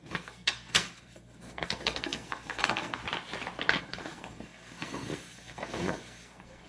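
Paper and plastic packaging rustling and crinkling as an instruction sheet and plastic-wrapped car window deflectors are handled, with scattered clicks and knocks against a cardboard box; the sharpest knock comes about half a second in.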